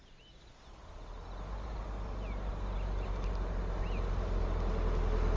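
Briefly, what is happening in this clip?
A car driving on a dirt track.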